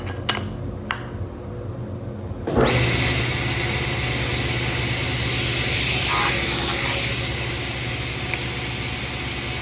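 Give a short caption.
A few light clicks.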